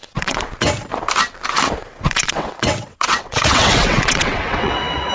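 About a dozen sharp bangs in an irregular burst. Near the end they give way to a steady, high ringing tone with overtones.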